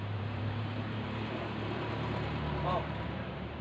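A motor vehicle's engine running steadily with a low hum, its pitch stepping up a little past the middle, over street traffic noise.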